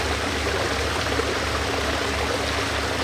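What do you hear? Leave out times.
Backyard pond waterfall with water splashing and trickling steadily.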